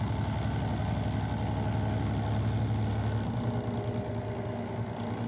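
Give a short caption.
MAN D2866 inline-six diesel of a Neoplan Centroliner city bus idling steadily while the bus stands.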